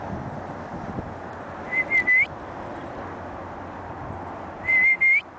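Two short, high whistles about three seconds apart, each broken into three quick notes with the last one rising slightly, over a steady background hiss.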